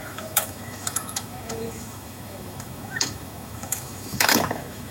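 A few sharp, scattered clicks and light knocks from hands handling parts and hoses in a car's engine bay, against near silence. The loudest cluster comes about four and a half seconds in.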